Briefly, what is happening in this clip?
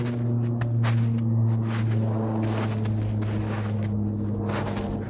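Footsteps crunching through snow, a few uneven steps, over a steady low drone with a few overtones that is the loudest thing throughout.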